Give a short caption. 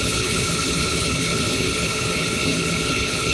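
Ideal Logic combi boiler running on a hot-water draw: a steady rush of flowing water with a thin, steady whine over it. This is the sign that the new flow turbine is sensing flow and the boiler is heating the water.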